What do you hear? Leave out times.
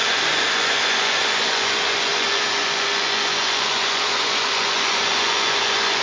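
CNC router spindle running with a steady whine as its bit cuts lettering into a white-faced board, along with the steady rush of the dust-extraction suction.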